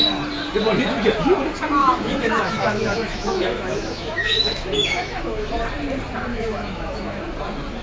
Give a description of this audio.
Sound of crickets, Antique Market, Pet and bird market, Binaural recording, Zoom H6+ Soundman OKM II